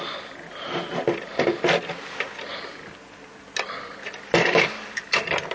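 Handling knocks and clicks as a plastic dial kitchen scale and a metal air pistol are moved, set down and laid on top of each other, with a pair of sharp knocks, the loudest, a little under four and a half seconds in.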